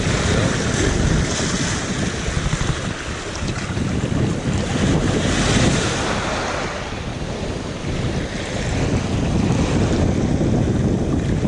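Small ocean waves washing up the sand and breaking around the waders' legs, the surf swelling and easing as each wave comes in, with wind buffeting the microphone.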